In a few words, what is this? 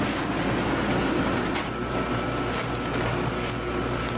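noodle machine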